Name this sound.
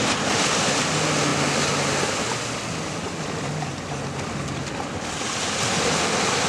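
surf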